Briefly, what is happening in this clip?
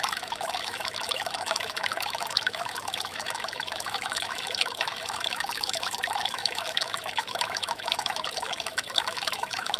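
Shallow stream flowing over stones, a steady trickling and babbling with many tiny splashes.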